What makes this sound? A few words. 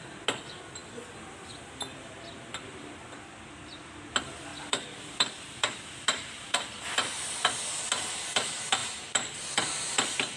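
seal driver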